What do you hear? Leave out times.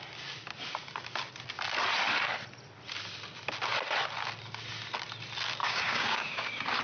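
Hands crushing and crumbling dusty charcoal balls in a bucket: irregular bursts of crunching and gritty crumbling as the powder sifts down.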